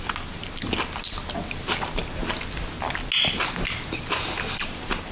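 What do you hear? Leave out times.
A person chewing a mouthful of soft broccoli-and-potato mash close to the microphone, with irregular mouth clicks.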